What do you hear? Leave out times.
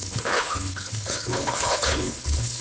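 Eggs sizzling and frying on a hot griddle as they are scrambled. A metal spatula and fork scrape and tap against the griddle surface again and again over a steady hiss.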